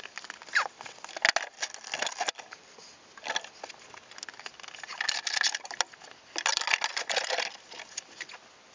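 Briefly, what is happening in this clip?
Irregular scraping, rustling and clicking from handling a plastic fuel tank as it is worked up into place under a vehicle.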